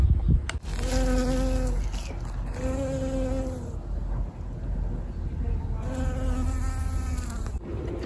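A bee buzzing in flight, its wing hum coming and going three times, each spell about a second long.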